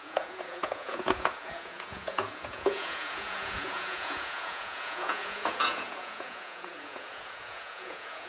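Onion, garlic and green-chilli paste sizzling in oil in a wok as a flat spatula stirs in freshly added chilli powder, with the spatula clicking and scraping against the pan. The sizzle swells to a steady hiss from about two and a half seconds in, then eases off a few seconds later.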